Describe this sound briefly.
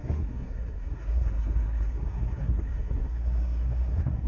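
Classic Mercedes-Benz car driving.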